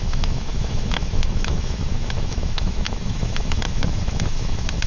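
Wood campfire burning, its split logs crackling with sharp, irregular pops and snaps, several a second at times, over a steady low rumble.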